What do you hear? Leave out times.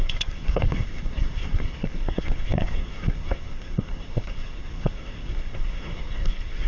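Mountain bike clattering over a rough dirt and rocky trail, with frequent irregular knocks and rattles as the wheels hit rocks and bumps, over a steady low wind rumble on the microphone.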